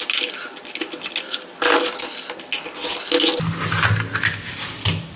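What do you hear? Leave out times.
Irregular small clicks, taps and scrapes of a plastic computer mouse being unscrewed with a screwdriver and taken apart by hand.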